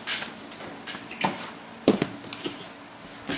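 Hands handling unboxed accessories and packaging on a wooden tabletop: scattered light knocks and rustles, the sharpest knock about two seconds in.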